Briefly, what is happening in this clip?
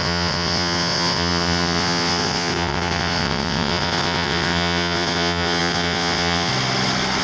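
Tractor engine running steadily with a pulsing low rumble, working under load in a pulling trial of strength.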